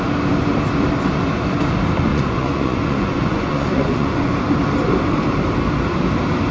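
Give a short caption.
Alstom R160A New York City Subway car running along the rails, heard from inside the car: a steady rumble of wheels and running gear.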